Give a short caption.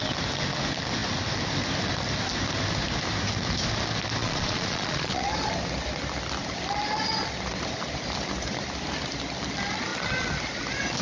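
Steady rain falling on foliage, a continuous hiss dotted with many separate drop hits.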